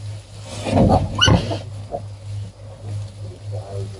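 Newborn piglet giving a short, sharp squeal that rises in pitch, about one and a half seconds in, just after a lower call, as the piglets are nudged onto the sow's teats to nurse. A low steady hum runs underneath.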